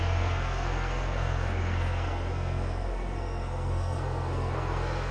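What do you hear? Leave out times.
Ilyushin Il-76's four turbofan engines heard at a distance as it climbs out after takeoff: a steady low rumble with a hiss above it, easing slightly as it moves away.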